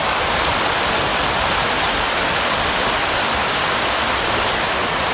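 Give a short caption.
River water rushing steadily over a shallow rocky riffle.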